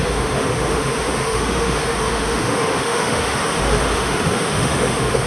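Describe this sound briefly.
Steady riding noise from a bicycle on wet asphalt. Tyres hiss on the wet road under a steady hum, and wind buffets the microphone in deep, on-and-off rumbles.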